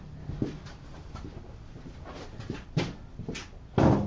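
Scattered light knocks and clicks of someone moving about and handling tools in a small workshop, with one louder knock about three and a half seconds in that rings briefly afterwards.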